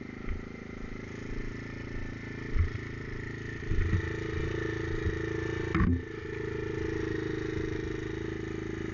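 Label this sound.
pit bike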